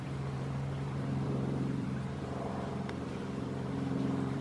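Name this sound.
engine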